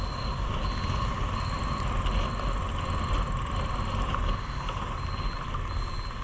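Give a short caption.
Motorcycle riding on a wet road: the engine runs under a steady wind rumble on the microphone and tyre hiss.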